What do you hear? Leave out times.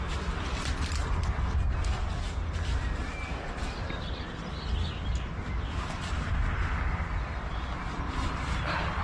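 Birds chirping and singing over a low rumble of wind on the microphone.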